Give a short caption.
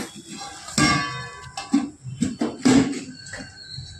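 Metal slotted spoon scraping and clinking against a frying pan as torn pieces of leftover roti are stirred and tossed, over a steady high hiss.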